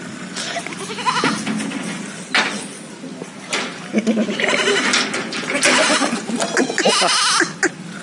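Goats bleating: a series of quavering bleats, about four of them in the second half, the loudest about seven and a half seconds in.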